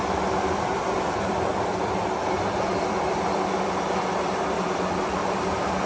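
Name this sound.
air blower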